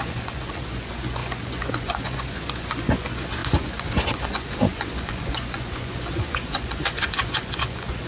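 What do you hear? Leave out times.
Guinea pigs eating cucumber and greens: faint, irregular crunching clicks that come in scattered clusters.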